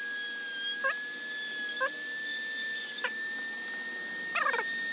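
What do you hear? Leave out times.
Dremel rotary tool with a thin bit drilling small holes through the RC truck's chassis.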